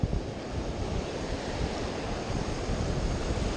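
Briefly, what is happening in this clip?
Ocean surf breaking and washing around a wader's legs, with wind buffeting the microphone.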